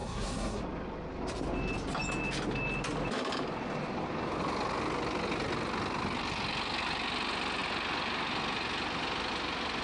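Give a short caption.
Scania CN270UB city bus's Scania DC9 diesel engine (270 hp) running at a stop.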